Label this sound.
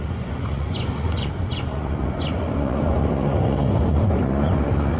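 road traffic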